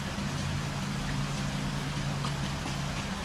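Parked van's engine idling steadily with a low hum, under a steady hiss of rain.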